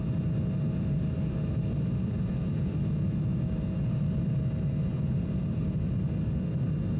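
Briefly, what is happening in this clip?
Embraer 175 airliner's GE CF34 turbofan engines at takeoff power just after liftoff and into the climb, heard from inside the cabin: a loud, steady rumble with steady whining tones above it.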